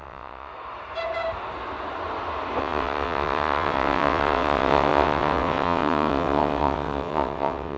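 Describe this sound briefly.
Locomotive-hauled passenger train approaching and passing close by.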